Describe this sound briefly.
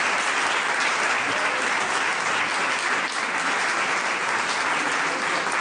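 A roomful of people applauding, a dense, steady clatter of many hands clapping.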